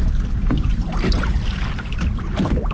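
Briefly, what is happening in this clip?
Wind buffeting the microphone as a low, gusty rumble, with small waves lapping and slapping irregularly against a fibreglass bass boat's hull.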